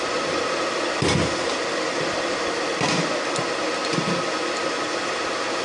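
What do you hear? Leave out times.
Steady fan-like hum of a kitchen, broken by a few sharp knocks of kitchenware.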